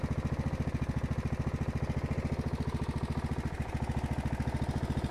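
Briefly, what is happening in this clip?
Craftsman LT1000 lawn tractor's engine idling at minimum throttle, about 1,600–1,700 RPM, on a newly fitted carburettor, its idle set as low as it will go without stalling. The engine note is steady, with an even, rapid firing pulse.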